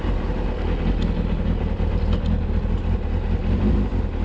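Sport motorcycle engine idling steadily with a low, even hum, just after being started.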